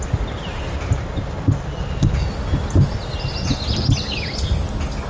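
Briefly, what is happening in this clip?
Outdoor woodland ambience: scattered short songbird chirps and a steady high insect-like whine.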